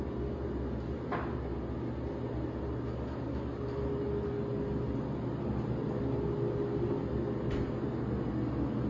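Steady mechanical hum with a faint droning tone, and one sharp click about a second in.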